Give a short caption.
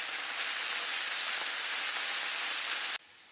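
Diced bacon, sausage chunks and onion sizzling in a hot frying pan, a steady loud hiss.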